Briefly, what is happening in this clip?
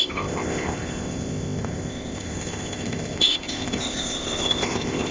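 A motor scooter's engine running while riding in town traffic, its pitch rising at times as it picks up speed. Four short vehicle horn toots cut through.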